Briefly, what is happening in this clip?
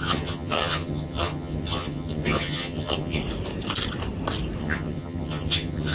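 A person eating rice and chicken gravy by hand, close-miked: chewing, with sharp clicks and crunches now and then.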